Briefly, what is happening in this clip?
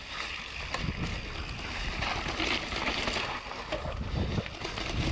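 Mountain bike descending a dirt forest trail at speed: wind rushing over the camera microphone, tyres rolling on dirt, and the bike rattling and knocking over bumps.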